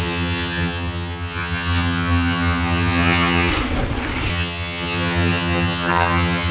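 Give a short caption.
Mountain bike descending a trail, with wind buffeting the action camera's microphone, tyres rolling over the dirt and frequent rattles and knocks from the bike over bumps.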